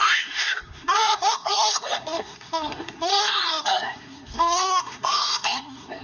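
A baby laughing hard: four runs of high-pitched laughter, each a quick string of short squealing bursts, with brief pauses between.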